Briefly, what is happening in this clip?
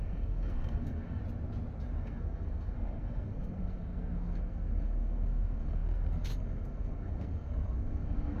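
Steady low rumble of a road vehicle under way, engine and road noise.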